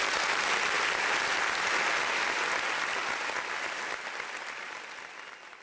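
Applause from a crowd, clapping densely, fading out over the last three seconds.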